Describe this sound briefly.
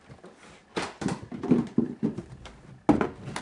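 Footsteps going down carpeted stairs, with irregular thumps and rustling of clothes.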